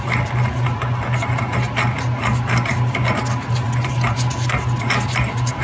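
Light, irregular metallic ticks and rubbing as an inverted 30 mm axle nut is spun by hand onto the threaded end of a Porsche 914's axle shaft, over a steady low hum.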